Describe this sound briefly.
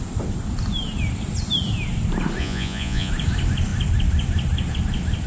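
A bird singing two downward-slurred whistled notes.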